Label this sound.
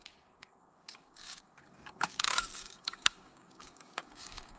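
air rifle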